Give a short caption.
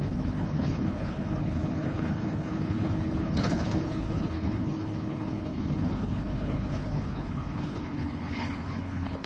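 London bus engine and road noise heard from inside the passenger cabin as the bus travels.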